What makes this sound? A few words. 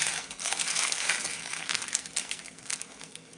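plastic bag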